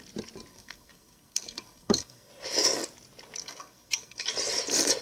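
Chopsticks tapping and clinking against a glass bowl, with one sharper knock about two seconds in, then two long slurps of ambuyat and fish soup taken from the rim of the bowl, around the middle and near the end.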